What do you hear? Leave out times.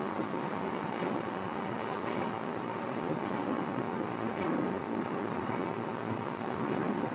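Inside a JR East E233-7000 series commuter train motor car running along the line: a steady rumble of wheels on rail.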